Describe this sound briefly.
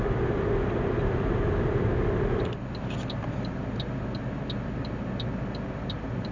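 Car driving along, heard from inside the cabin: steady engine and road noise.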